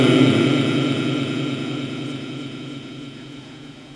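The last held, wavering note of a Quran recitation over a loudspeaker system ends about half a second in, and its long reverberant echo dies away slowly over the next few seconds.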